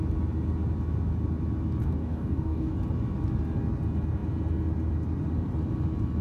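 Cabin noise of a Boeing 737-800 climbing after takeoff, heard from a window seat beside its CFM56-7B27E/F turbofan engine: a steady low rumble with a held hum over it.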